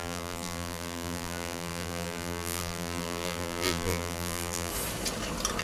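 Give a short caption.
Mustard sauce simmering quietly in a saucepan on the hob, a faint steady hiss with a few light clicks.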